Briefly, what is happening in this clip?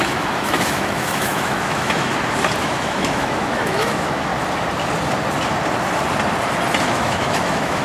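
Freight train cars rolling past on the rails: a steady rumble of wheels on track with faint, irregular clicks.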